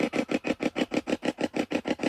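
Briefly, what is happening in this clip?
Spirit box sweeping through radio frequencies.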